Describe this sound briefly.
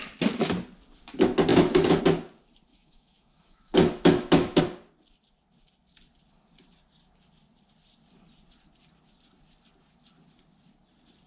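Tools clinking and rattling in a plastic tool organizer.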